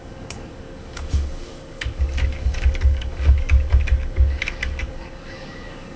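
Typing on a computer keyboard: a run of irregular keystroke clicks for about four seconds, with low thuds under them, dying away near the end.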